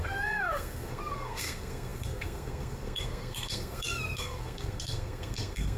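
Kitten mewing, about five short high mews that rise and fall in pitch over the first few seconds, with scattered sharp clicks from feeding and a plastic spoon in the ceramic food bowls.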